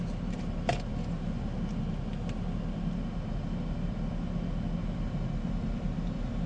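Steady low rumble inside a Toyota Prius cabin as the car creeps forward at very low speed, with a single sharp click about half a second in.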